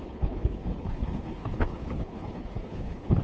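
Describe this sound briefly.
Passenger train running at speed, heard from inside a carriage at an open window: a steady low rumble with several sharp clacks of the wheels over rail joints at uneven intervals.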